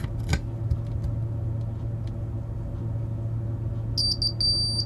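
Small circuit-board buzzer powered from a bench supply at about 3.5 volts, sounding a high-pitched beep in a few short uneven pulses near the end. A couple of clicks from the test leads touching the board come in the first second, and a low steady hum runs underneath.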